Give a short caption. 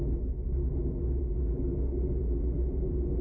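Wind buffeting the microphone of a camera riding on a moving road bicycle: a loud, steady, deep rumble that barely changes.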